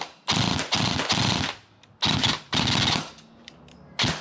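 G&G electric airsoft rifle (AEG) firing on full auto in several short bursts of rapid shots, each burst a second or less, with brief pauses between them.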